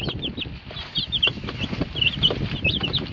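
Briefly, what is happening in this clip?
A flock of young broiler chicks peeping constantly, many short high calls overlapping, over a low rumble that rises and falls.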